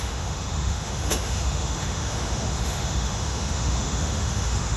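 Steady outdoor background noise, opening on the dying crack of a driver striking a golf ball, with one sharp distant click about a second in.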